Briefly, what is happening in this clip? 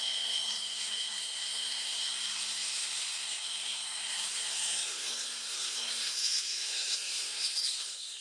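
Handheld circular saw cutting lengthwise through a thick solid-wood slab.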